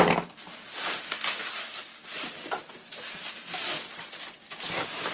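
Plastic wrapping and foam packing rustling and crinkling as a boxed mini mug heat press is handled and pulled out of its cardboard box, with a loud rustle right at the start.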